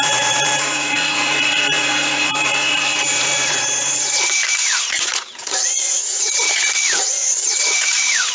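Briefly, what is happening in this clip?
Power saws cutting wood.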